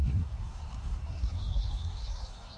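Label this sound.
bird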